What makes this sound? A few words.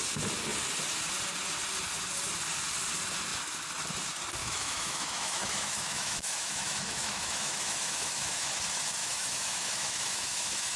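firework fountain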